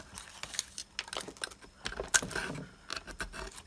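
Irregular light clicks, taps and scrapes of die-cut card jigsaw pieces being pushed out of a cutting die with a small pick tool, the pieces dropping onto the die-cutting machine's magnetic platform.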